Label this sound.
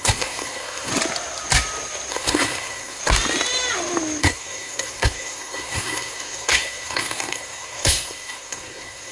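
wood chopping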